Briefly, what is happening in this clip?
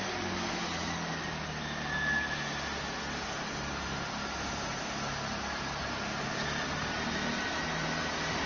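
Diesel engines of a Class 165 Networker Turbo running, with a steady low drone.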